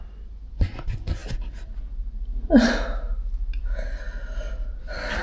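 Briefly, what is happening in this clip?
A person's breathy gasps and exhalations, four or five in a row.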